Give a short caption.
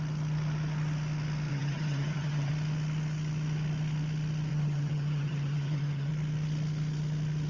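Steady motor noise: a constant low hum under a thin high whine that drifts slightly in pitch.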